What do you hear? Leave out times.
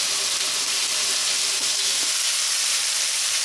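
A knife cutting tomatoes on a wooden board, heard as a series of sharp knocks.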